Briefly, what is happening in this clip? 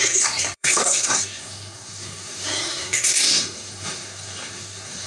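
Tap water running into a bathroom sink, with repeated splashes as a man washes his face.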